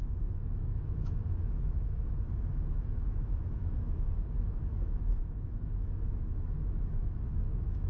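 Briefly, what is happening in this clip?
Car driving: a steady low rumble of road and tyre noise.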